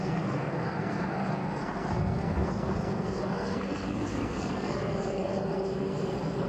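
Helicopter overhead, its rotor and engine making a loud, steady drone.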